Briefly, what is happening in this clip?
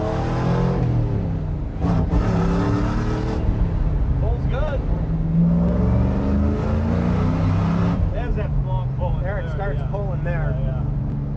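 Custom 1966 Chevrolet Chevelle's Chevy V8 accelerating on the road, its note climbing in pitch and dropping back several times as it pulls up through the gears.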